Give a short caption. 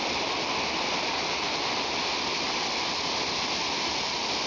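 Hot-spring waterfalls and cascades rushing over rocks into pools.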